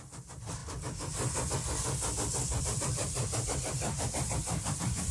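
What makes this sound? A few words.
engine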